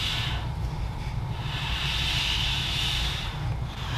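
Room tone: a low steady hum with a soft hiss that fades in and out twice.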